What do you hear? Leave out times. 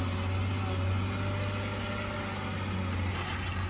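Heavy diesel construction machinery running steadily with a deep engine hum.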